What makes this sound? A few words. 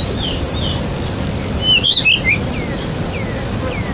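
birds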